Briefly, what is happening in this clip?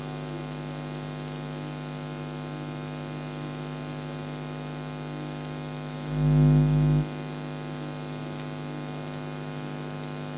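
Steady electrical mains hum.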